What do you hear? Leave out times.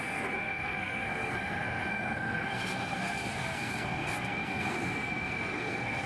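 Fire engine running its water pump: a steady, loud mechanical drone with a constant high whine over it.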